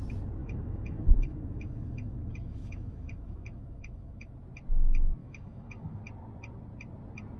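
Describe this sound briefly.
Inside a car waiting at an intersection.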